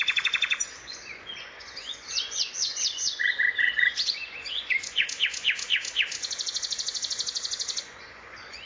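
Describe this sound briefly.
Nightingale singing.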